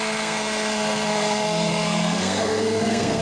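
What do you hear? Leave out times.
1995 Polaris Indy 500 snowmobile's two-stroke engine running at speed as it approaches and passes by. It gets louder.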